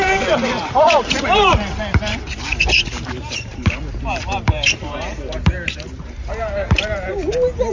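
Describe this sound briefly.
A basketball being dribbled and bounced on asphalt, sharp bounces throughout.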